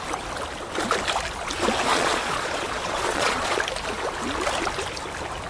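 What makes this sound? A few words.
lake water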